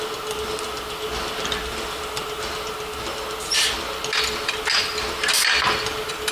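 Steam locomotive standing in steam, with a steady hum and faint ticking, broken about three and a half to five and a half seconds in by a few loud, sharp metallic clanks, the loudest near the end.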